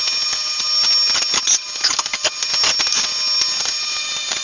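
Clear plastic wrap crinkling and rustling in quick, sharp crackles as it is pulled off steel roll-cage tubing, over a steady high-pitched whine.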